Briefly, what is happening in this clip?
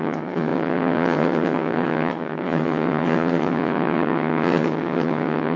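Many fireworks going off at once across a city: a dense, continuous crackle of bangs.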